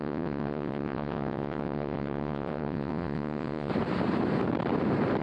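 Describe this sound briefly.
Wind buffeting the phone's microphone: a loud, steady rumbling noise with faint scattered ticks.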